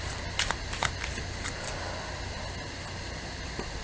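A deck of cards being handled and one card drawn out: several light, sharp clicks and flicks in the first half, then quieter handling, over a steady low hum.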